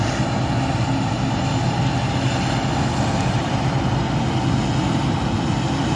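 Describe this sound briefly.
Claas Lexion 550 combine harvester threshing wheat.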